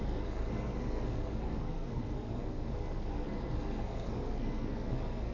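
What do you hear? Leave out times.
Semi truck's diesel engine and tyre-and-road noise heard inside the cab while cruising on the highway, a steady drone.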